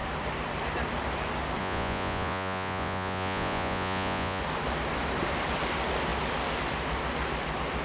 蛤板灣, Hsiao Liouciou Island - At the beach
Sound of the waves, At the beach
Zoom H2n MS+XY
Liuqiu Township, Pingtung County, Taiwan